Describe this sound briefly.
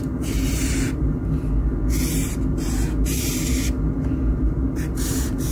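A large chisel-tip Sharpie permanent marker drawn across sketchbook paper in a run of short and long strokes, each a dry, high scratching, with brief pauses between. A steady low hum lies underneath.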